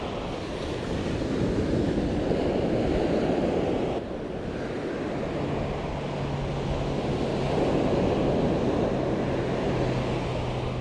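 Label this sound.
ocean surf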